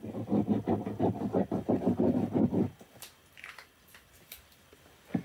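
Tip of a liquid glue bottle rubbing over cardstock in quick back-and-forth zigzag strokes, several a second, stopping about two and a half seconds in. A couple of brief soft knocks come near the end.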